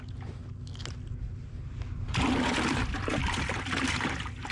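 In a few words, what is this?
fish splashing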